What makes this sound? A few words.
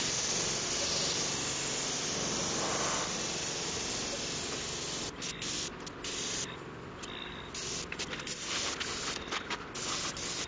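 airbrush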